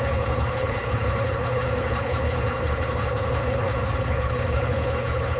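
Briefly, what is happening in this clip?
Metal lathe running under power as it turns down a steel shaft: a steady mechanical drone with a whine of gears over a low rumble.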